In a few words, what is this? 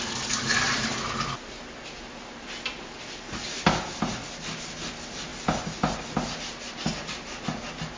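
water tap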